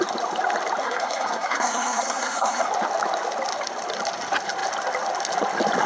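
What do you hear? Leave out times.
Scuba diver breathing through a regulator underwater.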